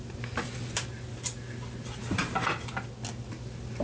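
Light clicks and taps of table tennis blades being handled and set down on a felt-covered table, a cluster of them about two and a half seconds in, over a low steady hum.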